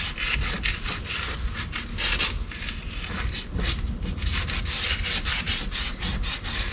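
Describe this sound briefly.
Microfiber cloth rubbed back and forth over a textured wrinkle-black powder-coated engine part, wiping on ceramic coating.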